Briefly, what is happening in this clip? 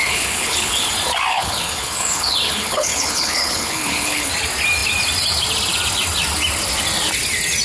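Morning countryside ambience: many birds chirping and calling in short scattered bursts over a steady high insect buzz.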